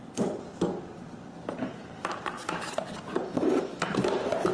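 A run of sharp clicks and knocks from micrometers and wooden cases being handled and set down in a metal machinist's toolbox. The knocks come thicker and louder toward the end as the toolbox drawers are worked.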